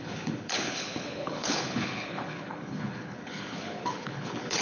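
Badminton racket strings striking a shuttlecock in a rally: three sharp hits, the first two about a second apart and the third about three seconds later, each with a short echo off the walls of a sports hall.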